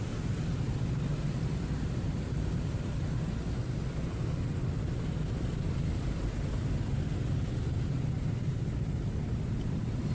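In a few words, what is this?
siren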